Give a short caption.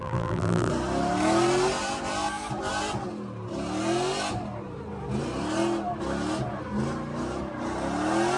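Drift car's engine revving up and dropping back over and over, with tyres squealing and skidding through the slides, heard from inside the car.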